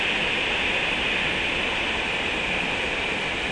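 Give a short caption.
Steady, even rush of flowing river water, an unbroken hiss with no changes.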